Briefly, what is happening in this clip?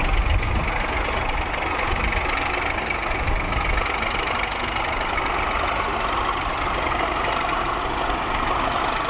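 Class 37 diesel-electric locomotive's English Electric V12 engine running as the loco moves slowly along the platform line hauling coaches.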